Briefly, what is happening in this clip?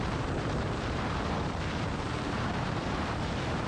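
Loud, steady rush of wind over the microphone, with a motorcycle's engine running underneath: a Kawasaki Ninja ZX-10R inline-four being ridden.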